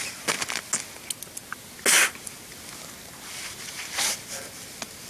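A man lets out one short, loud, sharp burst of breath about two seconds in, preceded by a few faint clicks.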